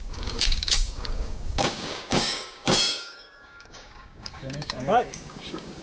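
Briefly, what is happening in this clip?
Grand Power X-Caliber 9mm pistol fired in fast strings of shots, about twenty in all.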